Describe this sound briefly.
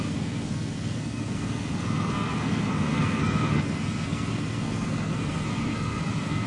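Boeing B-47 Stratojet's number four General Electric J47 turbojet being started.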